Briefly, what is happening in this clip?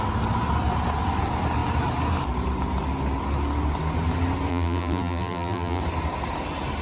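Street traffic in the rain: motor vehicle engines pass, swelling and fading, over a steady hiss of rain and wet tyres.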